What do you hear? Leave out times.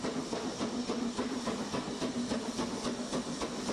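Steam locomotive hauling a train of Mk1 coaches, steam hissing steadily as it approaches and passes, growing louder.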